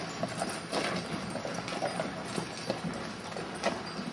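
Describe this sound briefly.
A saddled horse's hooves clip-clopping at a walk on hard-packed dirt, as irregular knocks.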